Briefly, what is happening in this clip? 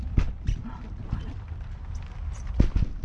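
Part-filled plastic water bottles landing on a trampoline mat: several dull thuds at irregular intervals, over a low rumble from the mat.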